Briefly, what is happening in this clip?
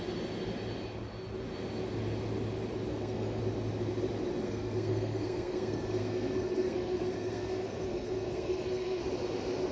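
Jet engines of a four-engine Boeing 747 freighter running at low taxi power as it rolls past, a steady high whine over a lower hum and rushing noise.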